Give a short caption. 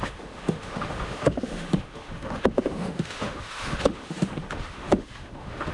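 Kayak paddling: paddle blades dipping and splashing in the water, with irregular sharp knocks, over a low rumble of wind on the microphone.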